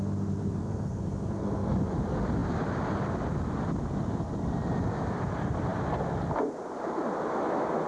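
Pickup truck driving on a dirt road, its engine running and tyres rolling on gravel as it approaches. The rumble cuts off abruptly about six and a half seconds in, followed by a sharp click as the truck door opens.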